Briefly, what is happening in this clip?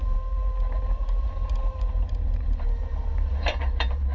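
Off-road vehicle driving slowly down a rough, rocky dirt trail, heard through a vehicle-mounted camera.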